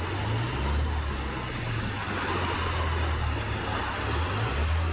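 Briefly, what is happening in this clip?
Ocean waves breaking and washing over shoreline rocks.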